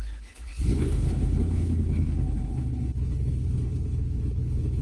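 Chevrolet Silverado 1500 pickup engine being started: a brief crank that catches within about a second, then runs at a steady idle, settling slightly about three seconds in.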